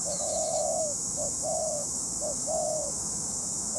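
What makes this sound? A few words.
dove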